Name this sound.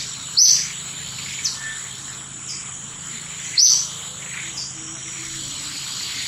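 bird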